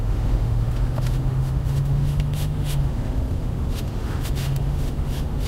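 Gloved fingers smearing and dabbing wet Satanite refractory mortar onto a block: faint, scattered scraping and rubbing sounds over a low steady hum.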